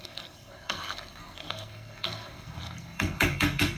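A spoon stirring pinto beans and broth in a pan, soft and quiet, then about four quick sharp taps of the spoon against the pan near the end.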